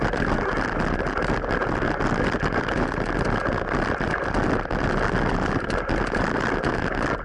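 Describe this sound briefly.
Steady rushing noise of a moving bicycle ride picked up by an action camera: wind on the microphone mixed with road and traffic noise.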